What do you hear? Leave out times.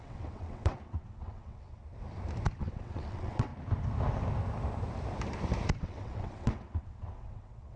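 Aerial fireworks shells bursting in a night display.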